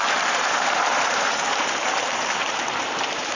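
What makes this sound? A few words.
ambient noise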